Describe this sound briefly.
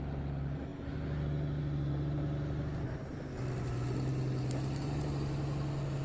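John Deere grapple skidder's diesel engine running and revving, its pitch rising and falling.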